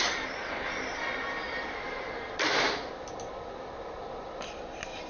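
A panelled front door with glass panes clicking open, with a second click just after, then shutting about two and a half seconds in, the loudest sound here. Two faint clicks come near the end.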